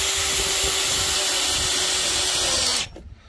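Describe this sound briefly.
Cordless drill-driver driving a long wood screw into timber.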